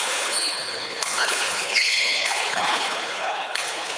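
Badminton being played on a wooden sports-hall floor: court shoes squeak in short, high chirps several times, over background chatter.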